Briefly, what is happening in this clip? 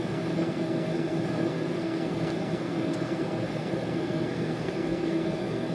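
A small electric motor or fan humming steadily over a hiss.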